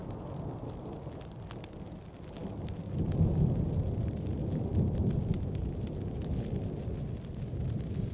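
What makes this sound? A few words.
rumble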